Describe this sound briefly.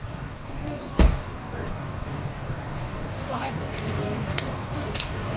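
Highland Ridge travel trailer being backed slowly over a gravel campsite: its tyres crunch on the gravel under a low rumble from the tow vehicle.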